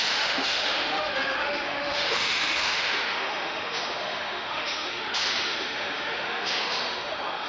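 Loud commotion of shouting voices echoing in a large hall, broken by several sudden loud bursts.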